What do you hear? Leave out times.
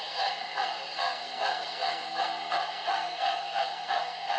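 O-scale model steam train running past.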